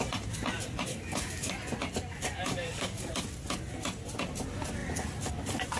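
Large knife chopping tuna loin into chunks on a wooden log chopping block: sharp, even knocks about three a second, thinning out to a few strokes in the last two seconds.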